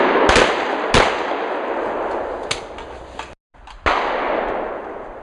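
Two shotgun shots about half a second apart, each followed by a long echo dying away through the woods. After a brief dropout, another shot with its echo.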